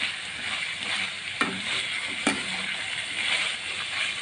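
Diced banana stem frying in oil in a metal kadai, with a steady sizzle as it is stirred with a metal spatula. Near the middle, the spatula knocks sharply against the pan twice, about a second apart.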